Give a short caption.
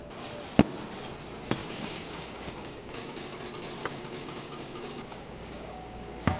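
Scattered knocks and clatters of bakery work, irregular and sharp, some in quick clusters, over a steady low background hum.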